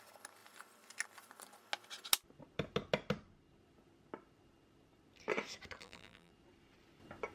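Clinks and knocks of a speckled enamelware bowl and a white pan being handled, with a quick cluster of knocks about two and a half seconds in and a short scrape just before the bowl is lifted off.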